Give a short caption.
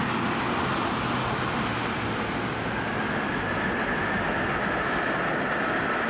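Boeing 747SP's four jet engines during the landing roll-out: a steady rumble and roar, easing slightly.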